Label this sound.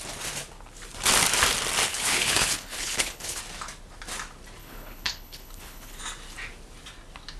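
plastic bag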